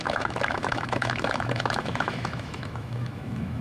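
Light, scattered applause from a small outdoor audience that thins out and fades after about two and a half seconds.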